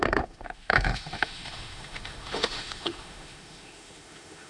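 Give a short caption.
A hooked bass being fought to a fishing kayak and landed.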